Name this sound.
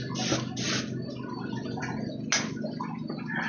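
airbrush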